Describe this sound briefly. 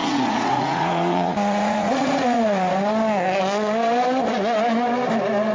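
Rally car engines at high revs, pitch rising and falling quickly with throttle and gear changes.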